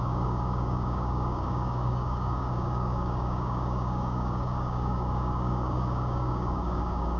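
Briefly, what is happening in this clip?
Cessna 172's piston engine and propeller droning steadily, heard inside the cabin.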